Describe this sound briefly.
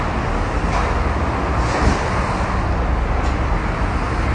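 Steady low hum and rumble around a parked electric railcar standing with its equipment running, mixed with road traffic.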